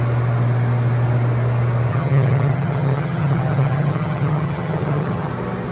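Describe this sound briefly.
Steady low mechanical hum with an even hiss behind it, unchanging throughout, of the kind a running fan makes.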